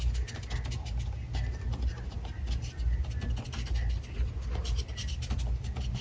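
Flat paintbrush scratching and dabbing on paper in quick, faint, scratchy strokes.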